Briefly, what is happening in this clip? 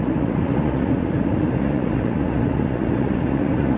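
Steady cabin noise of a jet airliner in flight, heard from a window seat beside the wing-mounted engine: an even, unchanging rush of engine and airflow sound, deepest in the low range.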